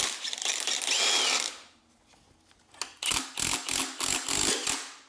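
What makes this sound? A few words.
impact wrench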